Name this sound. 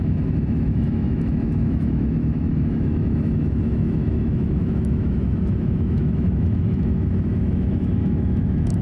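jet engine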